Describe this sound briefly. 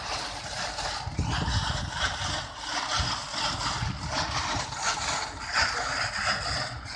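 Tractor-driven turmeric polishing drum turning, the dried turmeric rhizomes tumbling inside it in a continuous dense rattle as their skins are rubbed off, with the New Holland 3230 tractor's engine running underneath.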